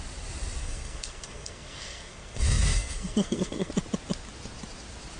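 A person's sharp snort of breath into a close microphone about two and a half seconds in, followed by a second of short, choppy chuckles.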